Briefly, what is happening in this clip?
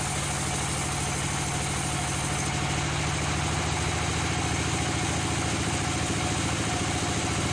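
Band sawmill running steadily while its blade saws lengthwise through a mahogany log: a constant mechanical drone from the mill's motor and blade.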